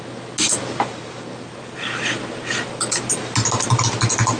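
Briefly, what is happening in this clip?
Computer keyboard typing in short runs of quick keystrokes.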